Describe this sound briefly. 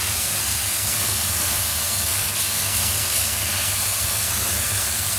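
Doff superheated steam cleaner's lance jetting steam and scalding water onto patio paving slabs, making a steady, loud hiss. A steady low engine hum runs underneath.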